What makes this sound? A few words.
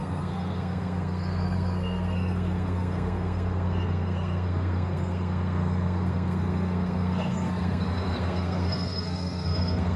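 passenger train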